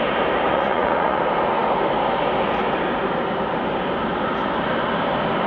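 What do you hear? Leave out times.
Airbus A330-343 jet engines (Rolls-Royce Trent 700 turbofans) running at taxi power: a steady rushing jet noise that grows slowly louder as the airliner taxis closer.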